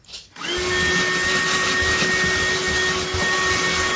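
Handheld cordless vacuum cleaner switched on about half a second in and running steadily with a motor whine, sucking up foam crumbs left from drilling a hole.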